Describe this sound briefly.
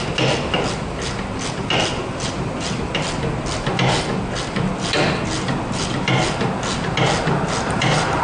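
Hand ratchet clicking in irregular runs as a brake caliper mounting bracket bolt is tightened, with metal tool clinks.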